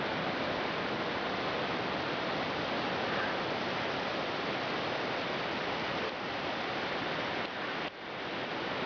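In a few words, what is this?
surf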